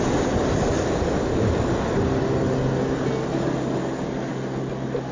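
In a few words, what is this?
ocean waves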